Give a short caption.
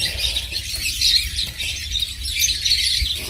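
Small birds chirping and twittering, many short high chirps, over a faint low rumble.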